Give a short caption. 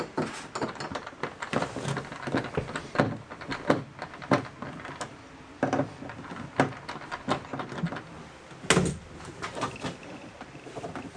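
Plastic drain and overflow pipe parts knocking and clattering against a bathtub as the drain kit is fitted by hand: irregular handling knocks and taps.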